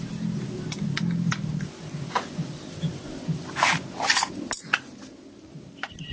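Light clicks and scrapes of small metal parts as a chainsaw carburetor is taken apart by hand, over a faint low hum. The handling clicks come loudest about three and a half to four and a half seconds in.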